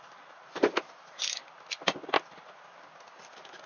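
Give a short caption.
Vinyl electrical tape being peeled off its roll and wound around a cable splice: faint crackling and ticking.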